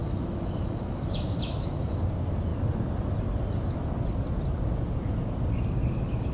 Rio Grande, Albuquerque, NM, USA - Always Live Your Dreams
El bosque en Rio Grande accessed via Rio Grande Nature Center. Recording title taken from black marker graffiti on bench: "Always Live Your Dreams." Recorded on Tascam DR-100MKII, edited for levels on Audacity.